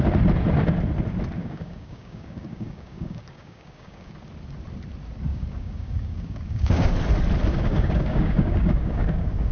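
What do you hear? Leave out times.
Steady heavy rain with two loud thunderclaps.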